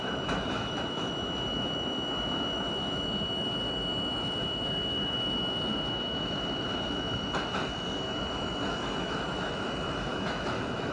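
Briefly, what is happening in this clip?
R32 New York City subway train running at speed through a tunnel, heard from inside the car as a loud, steady rumble and rattle.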